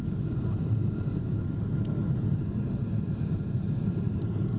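Steady low rumble inside the cabin of a Boeing 777-300 rolling out on the runway after touchdown with its spoilers raised, with a faint steady whine above it.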